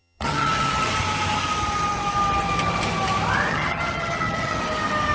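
Fire engine siren wailing over city traffic noise, starting suddenly about half a second in: its pitch sinks slowly, sweeps up quickly about halfway through, sinks again, and begins to rise once more near the end.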